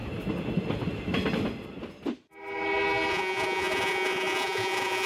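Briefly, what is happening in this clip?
Multi-note diesel locomotive air horn on 4212 blowing a crossing sequence.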